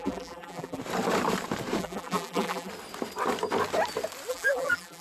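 Water and frozen bait fish splashing as they are poured from a plastic box into a bucket, with sled dogs giving a few brief whines near the end.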